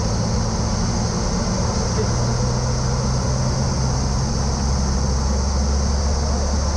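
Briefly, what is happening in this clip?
Cessna Aerobat's four-cylinder piston engine and propeller droning in the cabin, with rushing air noise, as airspeed builds quickly in the near-vertical descent out of a hammerhead.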